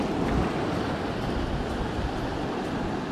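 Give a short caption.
Ocean waves breaking and washing over a rock ledge, with wind rumbling on the microphone.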